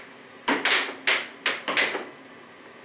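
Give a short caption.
Air hockey puck clacking against the plastic mallets and the table's rails as it is struck back and forth, in quick irregular volleys with short pauses between rallies.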